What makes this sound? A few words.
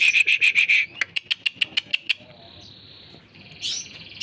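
songbird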